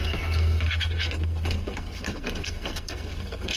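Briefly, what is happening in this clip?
Irregular clicks, taps and knocks of hands working the dashboard of a 1995 Mercedes-Benz C280 as it is shifted and fitted into position, plastic trim knocking against the car's interior.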